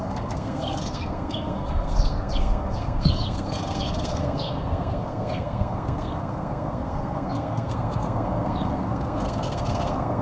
St Ovins Green, Ely - gate percussion
recorded from an upstairs window as neighbour scraped clean an iron gate for re-painting
Ely, Cambridgeshire, UK, 21 May